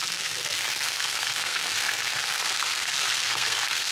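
Barracuda steaks frying in hot oil in a cast-iron skillet: a steady sizzle full of fine crackles.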